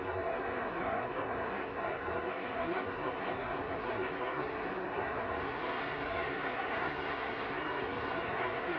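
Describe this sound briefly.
Southern Pacific SD40T-2 diesel-electric locomotives, turbocharged EMD 16-cylinder engines, working hard up a steep grade: a loud, steady heavy engine drone with a high steady whine over it.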